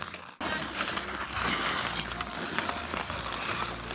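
Pond hockey on outdoor ice: skates scraping across the ice and sticks clacking on the puck now and then, over a steady hiss. It starts about half a second in.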